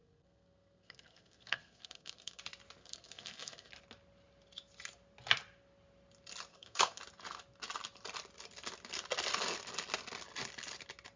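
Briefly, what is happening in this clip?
Crinkling of thin plastic film as individually wrapped cheese slices are peeled out of their wrappers, with a few sharp crackles.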